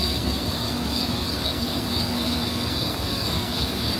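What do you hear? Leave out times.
A steady chorus of night insects chirping in a fast, even pulse.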